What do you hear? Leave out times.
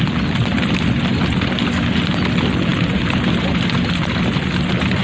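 Light rain falling steadily.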